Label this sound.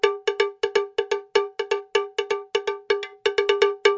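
bell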